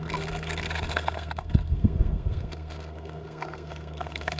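Hard plastic fishing lures clicking and clattering in a clear plastic tackle box as a hand rummages through it and picks one out, in two bursts of rapid clicks.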